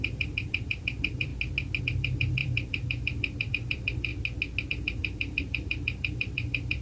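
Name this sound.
wristwatch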